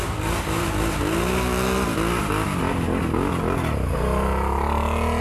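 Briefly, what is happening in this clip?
An ATV engine revs hard under load as the quad climbs a steep slope.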